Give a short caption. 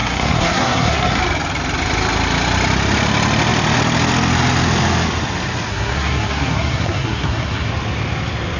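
Diesel tractor engines working hard in sand.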